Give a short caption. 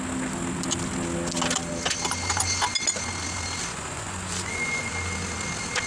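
Ratchet wrench clicking in quick runs as the rear axle nut of a motorcycle wheel is worked loose.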